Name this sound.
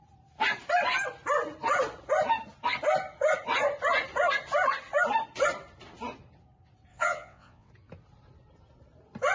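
dog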